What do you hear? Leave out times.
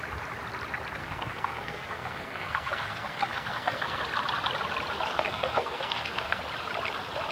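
Shallow stream water running over flat rock slabs, a steady even rush of water.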